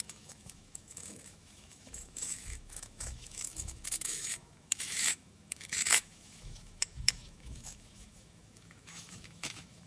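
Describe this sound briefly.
Dry, chalky soap chunks crushed and broken apart between gloved fingers: crisp, crumbly crunching in irregular bursts.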